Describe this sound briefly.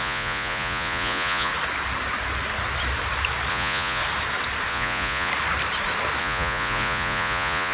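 Steady rush of a wide, fast-flowing creek's current over riffles, with a constant high drone of insects and a few short, faint high chirps.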